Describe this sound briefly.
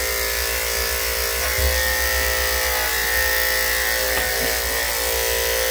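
Corded electric dog grooming clippers running with a steady hum as they are drawn down a dog's damp tail, trimming the fur.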